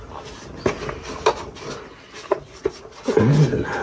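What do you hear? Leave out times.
Hard plastic air cleaner cover being worked onto a Briggs & Stratton V-twin Intek engine by hand: irregular clicks, knocks and scrapes of plastic against the engine as the cover is pushed and fiddled at. It does not want to line up.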